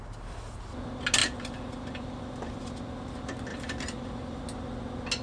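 Scattered metallic clinks of tools and axle-hub parts being handled on a heavy truck's rear wheel end, the sharpest about a second in. A steady hum with a clear tone starts at about the same moment.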